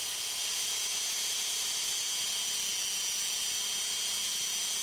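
Drill-driver running steadily in reverse, the drill end of a screw-extractor bit boring a hole into a broken bolt in a washing machine gearbox shaft. A loud, even whine over grinding metal, with no change in speed.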